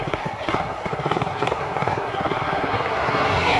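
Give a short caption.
Suzuki Raider 150 carburetted motorcycle's single-cylinder engine running steadily on the road, with wind noise on the helmet microphone and occasional short knocks.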